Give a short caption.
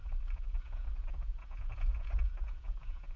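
Mountain bike rolling fast down a dirt trail: the bike rattles and clatters over bumps and roots, with a heavy uneven wind rumble on the camera mic.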